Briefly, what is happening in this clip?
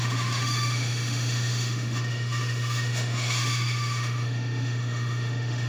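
Bandsaw running and making an angled cut through a small wooden blank on its table, which is tilted to 45 degrees.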